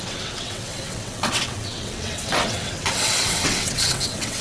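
A few light clicks and knocks over low room noise: small objects and the camera being handled at close range.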